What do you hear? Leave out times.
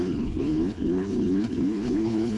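Enduro dirt bike engine revving up and down continuously while ridden over rough ground.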